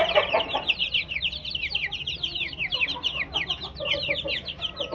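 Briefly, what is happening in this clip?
Aseel chicks peeping all together: a steady stream of short, high, falling chirps overlapping one another.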